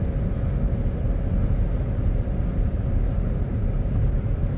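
Car cruising at highway speed, heard from inside the cabin: a steady low road-and-tyre rumble with a faint steady tone.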